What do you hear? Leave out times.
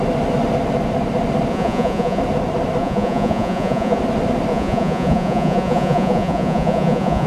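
Nova Bus LFSA articulated city bus under way, heard from inside: a steady drone of engine and drivetrain with a constant whine over it.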